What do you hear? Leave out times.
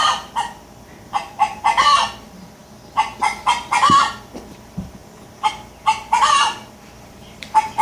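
Chickens clucking in short repeated runs of calls, played back through a tablet's small speaker, with a couple of brief pauses along the way.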